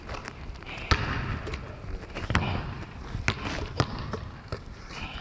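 Basketball bouncing on a hardwood gym floor: a few sharp, separate bounces, the clearest about a second in and twice more near the four-second mark, echoing in the large gym.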